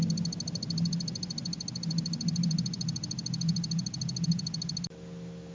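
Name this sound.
strobe light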